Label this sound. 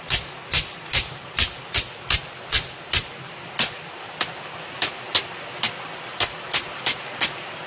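knocking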